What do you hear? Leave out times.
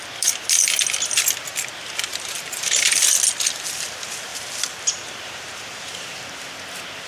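A freshly lit kindling fire catching.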